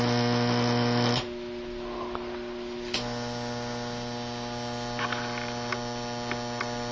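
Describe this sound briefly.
High-voltage 15,000-volt AC arc from two parallel neon sign transformers, buzzing steadily across an adjustable rod spark gap as it is drawn out.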